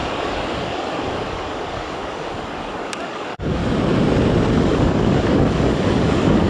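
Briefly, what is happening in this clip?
Small waves breaking on a sandy beach, a steady surf rush.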